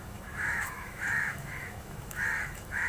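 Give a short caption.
Crows cawing over and over: runs of short caws.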